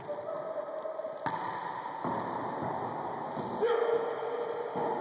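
Wallyball rally: a few sharp smacks of the rubber ball being hit and rebounding, with the echo of an enclosed court. The loudest hit comes near the end, with a held tone over it.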